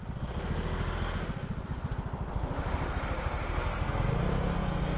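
Motorcycle engine running while riding, its low pulsing growing louder over the first few seconds and settling into a steadier drone.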